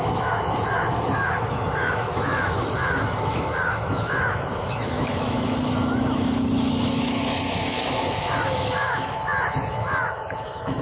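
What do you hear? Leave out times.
Crows cawing in quick runs of calls over the low, steady rumble of a passenger train rolling slowly past behind an electric locomotive.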